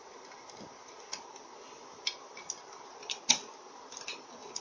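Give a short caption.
Small metallic clicks and taps of a screwdriver and pick working valves out of an automatic-transmission valve body on a metal bench.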